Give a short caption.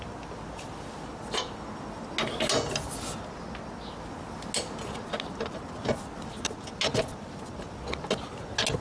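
Wheel nuts on a steel car wheel being undone and taken off with a socket wrench: scattered sharp metallic clicks and clanks of the socket on the nuts and of the nuts coming off the studs.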